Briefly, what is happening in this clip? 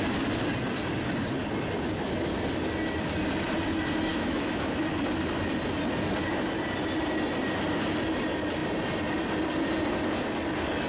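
Norfolk Southern mixed freight train's cars rolling past close by, a continuous loud rumble and clatter of wheels on rail with a steady ringing tone over it.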